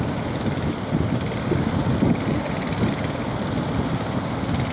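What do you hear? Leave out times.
Strong, gusty wind buffeting the microphone over a steady rush of surf, with no clear engine tone.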